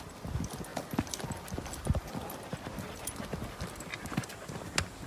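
Footsteps of hikers walking on a trail: an uneven run of short knocks and thuds, a few per second.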